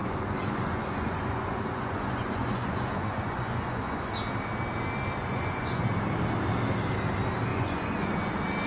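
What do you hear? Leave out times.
iFlight CineBee 75 HD micro quadcopter flying, its brushless motors and ducted props giving a steady buzzing whine over a rush of noise, the pitch wavering up and down as the throttle changes.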